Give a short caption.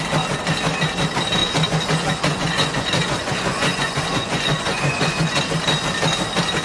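CASE steam traction engine exhaust chuffing in a fast, even rhythm as it hauls a plough under load.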